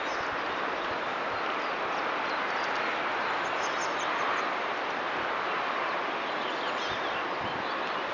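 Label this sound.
outdoor ambience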